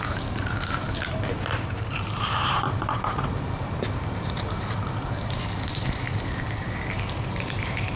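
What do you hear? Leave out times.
Crack-Ups popping candy crackling and popping in the mouth.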